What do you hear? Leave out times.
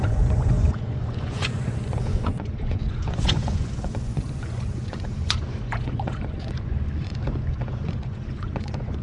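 Small waves slapping and lapping against a plastic fishing kayak's hull, with a low rumble of wind on the microphone and scattered sharp clicks and knocks of gear against the hull.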